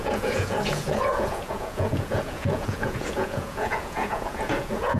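A Saint Bernard chewing pieces of meat, with wet smacking and clicking mouth sounds and breathing between bites, and a sharper knock near the end.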